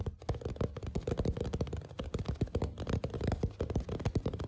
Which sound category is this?
Sound effects > Animals